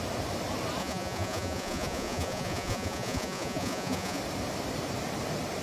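Steady rushing outdoor ambience, with a shifting low rumble of wind on the microphone.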